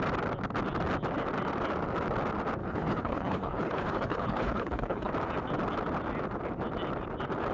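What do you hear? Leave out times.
Wind rushing over the microphone of a camera on a moving motorcycle, loud and steady, with the bike's engine and road noise mixed in underneath.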